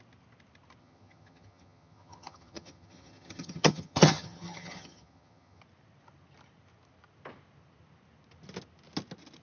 Valici, Rjecina river, Walking on ice
Walking and braking ice - frozen Rjecina river.